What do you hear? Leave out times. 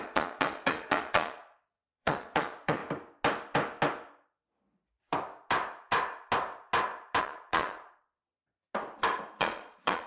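Rubber-faced mallet knocking the rails and stiles of a wooden frame-and-panel together, closing up the joints.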